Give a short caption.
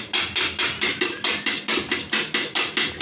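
Eggs being beaten by hand in a bowl.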